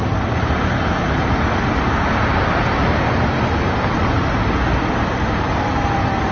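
Steady low rumble of street traffic and emergency-vehicle engines, with faint whines that slide in pitch, one falling near the end.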